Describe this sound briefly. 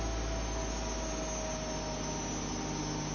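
Modified Ford engine under load on a chassis dynamometer during a power run.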